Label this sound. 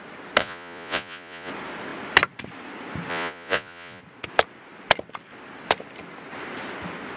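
hatchet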